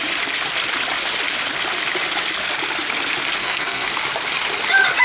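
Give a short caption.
Water pouring steadily from a PVC pipe outlet into a plant-filled filter tub on the pond surface, splashing and trickling.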